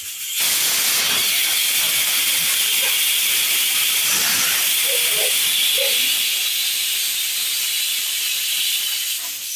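Pressure cooker whistle: steam rushing out past the lifted weight valve as a loud hiss with a steady shrill tone. It starts suddenly about half a second in, is loudest at first, holds for about nine seconds and cuts off near the end. The whistle is the sign that the cooker has come up to pressure.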